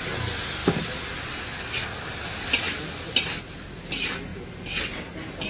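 Chow mein noodles sizzling in a large iron wok while a metal spatula scrapes and tosses them. Over the second half the scraping comes in regular strokes, a little under a second apart.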